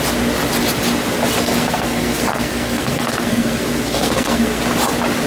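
Shoelaces of a Nike knit running shoe being pulled and tied, giving faint rustles and small irregular ticks over a low steady hum.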